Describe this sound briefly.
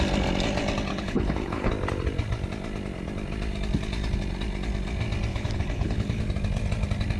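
Gas chainsaw running steadily at high revs, with a few sharp knocks along the way.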